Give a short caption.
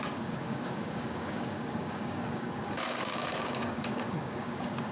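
Small plastic clicks and taps from a baby handling the toys of an activity-center seat.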